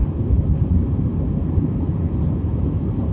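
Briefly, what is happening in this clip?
Airliner cabin noise during the climb after take-off on an Airbus A320-family jet: a steady low rumble of engines and airflow through the fuselage.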